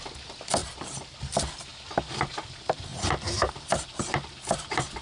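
Cleaver chopping plant stalks on a round wooden chopping block: a string of sharp knocks, roughly three a second and unevenly spaced, as the blade strikes the wood.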